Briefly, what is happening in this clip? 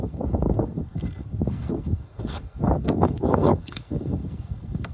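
Wind buffeting the phone's microphone in irregular gusts of low rumble, with scattered clicks and knocks from the phone being handled.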